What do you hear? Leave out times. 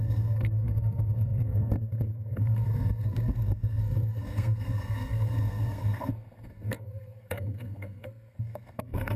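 Steady low rumble of wind and wet road noise on a handlebar-mounted GoPro Hero 2 while cycling in the rain.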